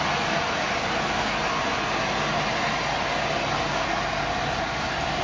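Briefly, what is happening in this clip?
LNER Class A4 Pacific three-cylinder steam locomotive drifting slowly into the platform with its train, a steady rumble of wheels and running gear.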